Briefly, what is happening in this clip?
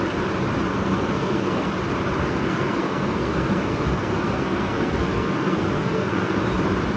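A room fan running steadily: a constant whir with a low hum underneath and no change.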